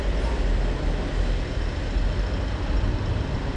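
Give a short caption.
Class 158 diesel multiple unit pulling away from a station, its underfloor diesel engines running and wheels on the rails, slowly fading as it draws away.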